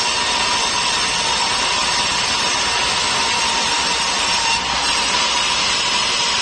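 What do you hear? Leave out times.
Large sawmill band saw ripping a squared beam of meranti bukit hardwood: a steady hiss with a thin constant tone that holds without a break.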